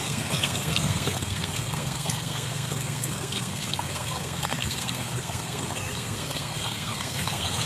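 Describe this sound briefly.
Steady trickling of flowing stream water, with faint scattered ticks.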